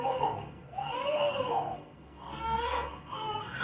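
A young child crying, about four wails, each rising and falling in pitch.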